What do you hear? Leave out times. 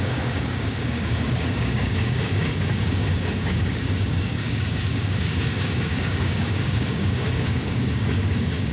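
Freight train passing: an EMD SD70ACe diesel locomotive's low engine drone is heard first.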